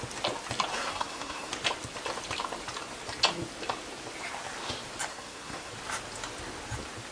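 Three-week-old Kromfohrländer puppies nursing and jostling at their mother: soft, irregular clicks and smacks, busiest in the first half, with one sharper click about three and a half seconds in.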